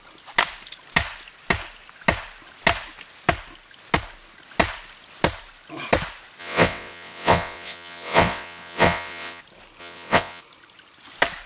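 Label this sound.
hammer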